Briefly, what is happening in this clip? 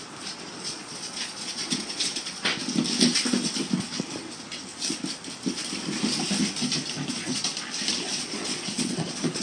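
Puppies playing and wrestling on a hard floor: a busy patter of small claws clicking and skittering.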